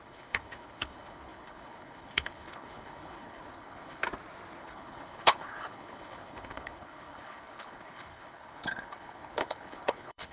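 A pot of soybean-paste stew boiling on the cooktop: a steady hiss with sharp ticks every second or two. The sound breaks off abruptly near the end.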